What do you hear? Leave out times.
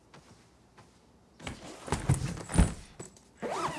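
Things being handled in a suitcase: light scattered knocks and rustles.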